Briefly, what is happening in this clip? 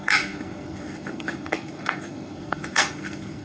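Snap lids of a small plastic compartment organizer box clicking open and shut: a string of sharp, irregular clicks, a few much louder than the rest.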